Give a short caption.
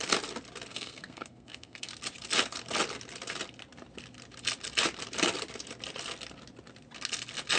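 Trading cards and their foil pack wrappers being handled.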